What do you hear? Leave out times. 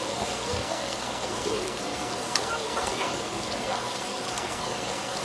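Raw hamburger patties frying in oil in a skillet: a steady sizzle with small crackles.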